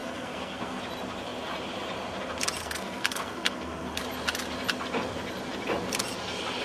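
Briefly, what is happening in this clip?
Replica steam locomotive Mary Ann and its train heard at a distance crossing a high trestle bridge: a steady low rumble.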